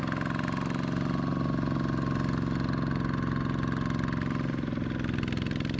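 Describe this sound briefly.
Two-wheel walking tractor's single-cylinder diesel engine running under heavy load, pulling a loaded rice trailer through deep mud with its wheels churning.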